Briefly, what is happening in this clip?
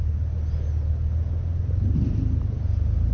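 Steady low rumble of wind buffeting the camera microphone.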